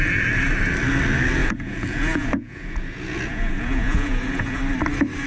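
A KTM SX 150 two-stroke motocross bike engine running hard at race speed, with a steady high rushing noise over it. The sound drops away sharply twice, a little under one and a half seconds in and again about a second later.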